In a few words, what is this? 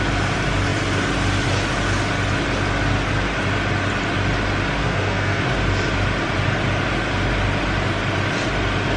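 machine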